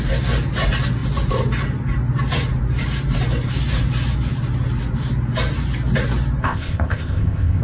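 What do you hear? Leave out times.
Steady low hum with light, irregular clicks and taps over it.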